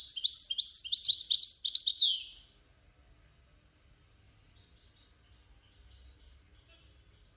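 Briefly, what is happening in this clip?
European goldfinch singing.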